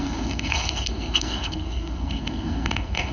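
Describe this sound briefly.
Several sharp plastic clicks and snaps from the casing of a Salus wireless door sensor being prised apart by hand, with light rubbing of plastic between them.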